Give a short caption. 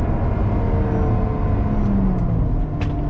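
Lotus Exige 410's supercharged V6 engine heard from inside the cabin, driven hard on a track.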